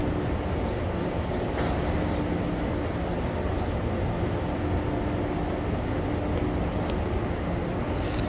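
Steady outdoor background rumble and hum, with faint steady tones running through it and no voices; a faint brief click near the end.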